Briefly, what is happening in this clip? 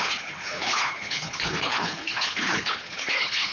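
Large hailstones falling hard and hitting cars, pavement and roofs as a dense, continuous clatter of countless small impacts.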